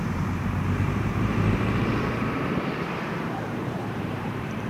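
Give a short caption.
HŽ Cargo class 1141 electric locomotive hauling a long train of loaded open freight wagons slowly past.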